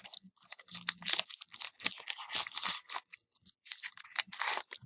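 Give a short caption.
A baseball card pack's wrapper being torn open and crinkled, with cards handled and shuffled.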